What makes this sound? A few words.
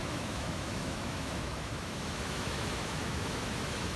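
noise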